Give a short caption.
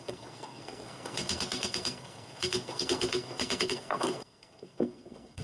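Three bursts of rapid, sharp taps on wooden cart parts fitted to a steel axle rod, each tap with a short ringing note. Faint workshop background lies between the bursts.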